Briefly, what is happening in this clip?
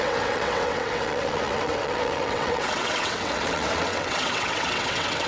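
Large diesel-powered drum wood grinder running and chipping wood, a steady heavy machine noise whose tone changes abruptly several times.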